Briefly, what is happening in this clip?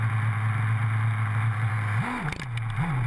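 Small nitro engine of an HPI Trophy 4.6 1/8-scale buggy, heard onboard, running at a steady idle. It is revved in short blips.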